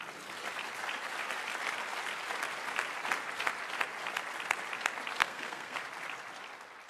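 Audience applauding: many people clapping steadily, fading out about six and a half seconds in.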